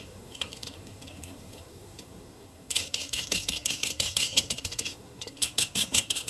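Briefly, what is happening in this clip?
Light metallic clicking and rattling of small nuts and washers being threaded onto the backs of panel-mount banana jacks on a circuit board.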